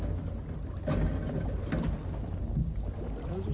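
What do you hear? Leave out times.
Steady low rumble of wind and water on a small sailboat.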